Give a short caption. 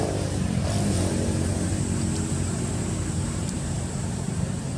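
A motor vehicle's engine running steadily.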